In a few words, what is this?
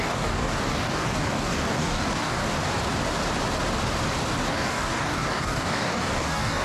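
waterfall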